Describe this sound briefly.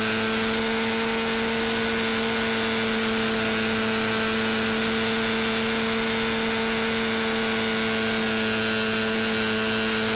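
Art-Tech Coota RC model plane's electric motor and propeller running at steady flying power, picked up by a camera on board the plane, a constant drone over a steady hiss of air.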